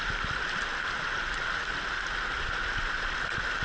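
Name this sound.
stream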